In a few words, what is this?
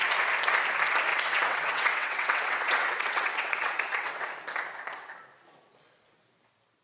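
audience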